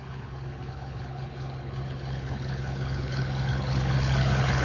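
A heavy vehicle's engine hum growing steadily louder as it approaches and passes on the road, loudest near the end, with a rush of tyre and wind noise at the peak.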